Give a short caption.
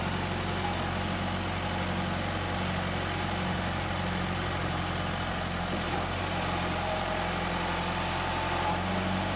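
John Deere 410 backhoe loader's engine running steadily at a low speed.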